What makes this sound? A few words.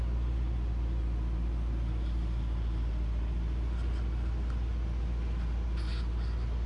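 truck engine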